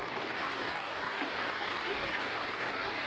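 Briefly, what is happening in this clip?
Steady running, splashing water at a koi pond.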